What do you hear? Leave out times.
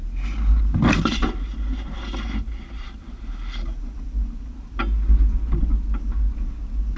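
Toyota FJ Cruiser's 4.0-litre V6 running at a low, steady rumble as it crawls over rocks. Sharp knocks and clunks from the body and suspension come at intervals as it rides over the rocks.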